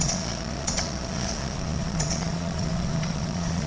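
A few faint, scattered clicks of computer keys over a steady low electrical hum.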